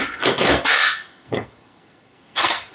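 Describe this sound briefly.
Makeup items being handled on a desk.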